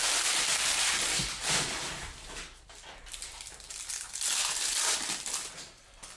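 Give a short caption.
Cellophane card-pack wrappers crinkling as opened packs are handled and cards are slid out.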